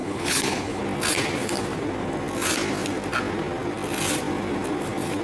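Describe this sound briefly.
Kitchen knife slicing watermelon rind on a plastic cutting board: about twenty short, irregularly spaced cuts and taps of the blade, over a steady low hum.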